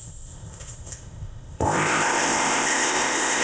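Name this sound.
vacuum motor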